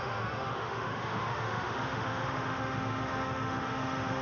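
Steady loud drone of ship's machinery at the funnel: a low hum under a rushing hiss, with a second, higher hum joining about two seconds in.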